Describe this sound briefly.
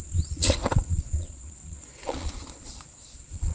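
Scattered knocks, thumps and rustles as a fishing net holding large fish is handled and dragged over dry ground.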